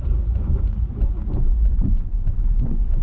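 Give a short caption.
A car driving in the rain: many small raindrop ticks on the car over a steady low rumble of engine and tyres on the wet road.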